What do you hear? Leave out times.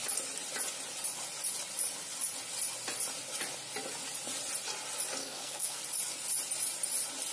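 A spoon stirring and scraping thick ground masala paste as it fries in oil in an aluminium pressure cooker.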